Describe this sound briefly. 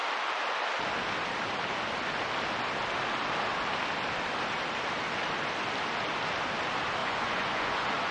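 Steady rain and wind, an even hiss without any distinct drops or gusts.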